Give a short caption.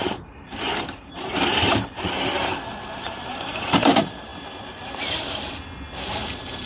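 Stock Traxxas TRX-4 RC crawler's brushed electric motor and gears whining in uneven bursts as it is throttled over rocks. A few sharp knocks come through.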